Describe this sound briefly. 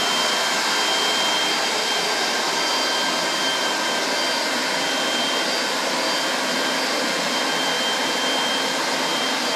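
Hot-air plastic welding gun for PVC pool liner running steadily: a blower's rushing hiss with a thin high whine, and a few soft knocks.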